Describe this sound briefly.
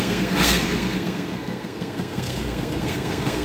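Scania 111's six-cylinder diesel engine running steadily, heard from inside the cab.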